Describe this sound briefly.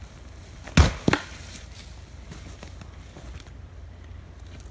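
A single heavy strike of an axe into a firewood round, a sharp woody chop.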